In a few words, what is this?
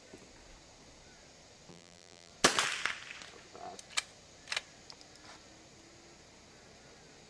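rifle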